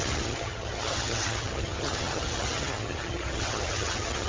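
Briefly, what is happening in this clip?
Wind buffeting the microphone in heavy gusts over the steady rush of sea water around a boat under way.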